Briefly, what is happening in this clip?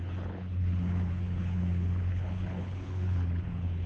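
Jet ski running at speed: a steady low engine drone that shifts slightly in pitch, under the rush of spray and wind on the microphone.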